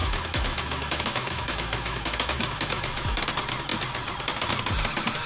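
Lego Technic 42113 Osprey's motorised gearbox driving the propellers, giving a fast, irregular stream of plastic clicking and rattling. It sounds not quite right: the builder puts it down to a design flaw in the compact gearbox, whose small 8-tooth gears are heavily loaded.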